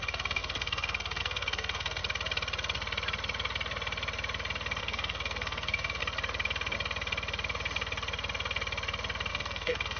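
Massey Ferguson 240 tractor's three-cylinder diesel engine running steadily as it turns a fully loaded sugarcane trolley.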